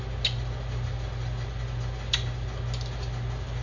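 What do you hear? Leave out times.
Metal spoon clinking and scraping against a glass bowl while eating a thick açaí smoothie bowl.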